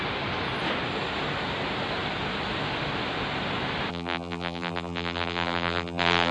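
Steady rushing wind noise on the microphone high up on a silo tower, swelling slightly near the end.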